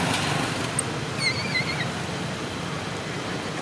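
A short, wavering high-pitched squeal from a baby long-tailed macaque about one and a half seconds in, over a steady low background rumble.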